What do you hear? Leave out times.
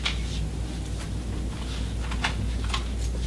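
Scattered light clicks and knocks as a metal door lever handle and the door are wiped down by hand with a cloth.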